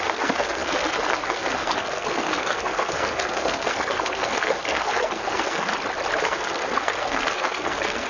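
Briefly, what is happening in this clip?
A shallow stream of water running and trickling over stones, a steady bubbling rush with no pauses.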